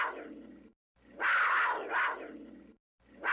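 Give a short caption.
A panther's harsh snarling call.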